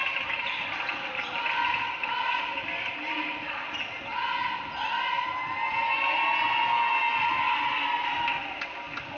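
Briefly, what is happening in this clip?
Several basketballs being dribbled on a hardwood gym floor during warm-ups, the bounces overlapping, with voices echoing in the hall.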